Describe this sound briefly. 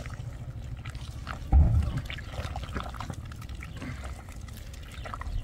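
Hollow concrete blocks being handled and set into mud mortar.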